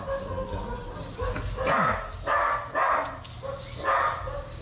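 A dog barking, about five barks spaced half a second to a second apart, over short high chirps of caged birds.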